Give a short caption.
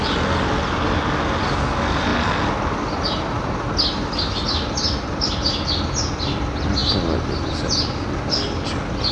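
Street ambience: a steady low rumble of traffic, with small birds chirping over it in many short, repeated notes.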